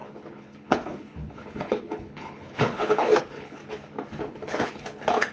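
Cardboard box of a fretwork kit being opened by hand: the lid scraping as it slides and a few light knocks as the plywood and tools inside are handled.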